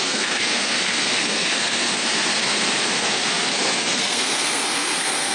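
A steady rushing hiss of outdoor noise, with a few faint ticks. It gets brighter about four seconds in.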